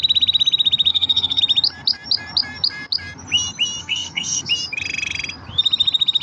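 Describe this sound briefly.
Green domestic canary singing: long runs of fast repeated high notes.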